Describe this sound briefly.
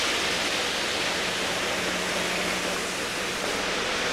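Steady rushing noise of a stone-working factory floor as a Mitsubishi forklift drives close past.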